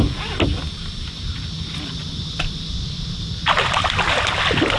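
A hooked fish thrashing and splashing at the water's surface beside the boat. The splashing starts abruptly about three and a half seconds in, over a steady high drone of insects. There are two sharp clicks near the start.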